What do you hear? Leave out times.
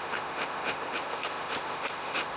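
A Täräva Jääkäripuukko knife carving a wooden stick.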